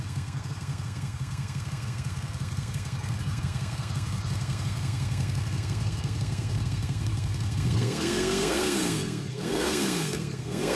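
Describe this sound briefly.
Honda VFR800F (RC79)'s V4 engine idling steadily.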